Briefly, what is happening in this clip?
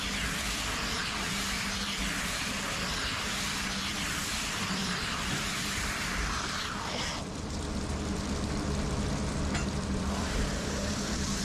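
Silage bale wrapping machine running: a steady mechanical drone with a constant low hum.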